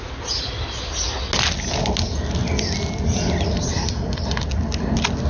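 Birds chirping faintly over a steady low rumble, with a few sharp clicks or taps about one and a half seconds in and again near the end.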